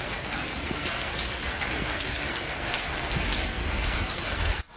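Outdoor ambience: a steady hiss with wind rumbling on the microphone, and a few short, high bird chirps near the start and about one and a half seconds in.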